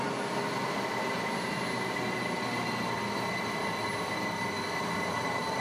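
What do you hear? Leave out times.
A train running on the rails.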